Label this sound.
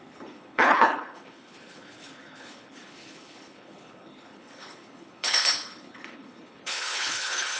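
vacuum cleaner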